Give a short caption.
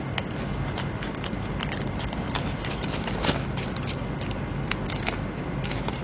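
Origami paper rustling and crinkling faintly as it is folded and creased by hand, with scattered short crisp crackles.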